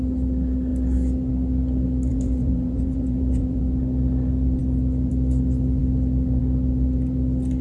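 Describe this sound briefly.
Steady low hum with a few faint clicks and light rubbing from hands handling a plastic model part and a wooden clothes-peg clamp.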